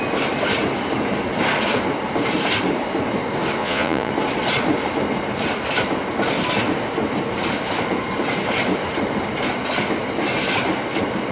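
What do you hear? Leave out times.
Freight train wagons rolling past with a steady rumble.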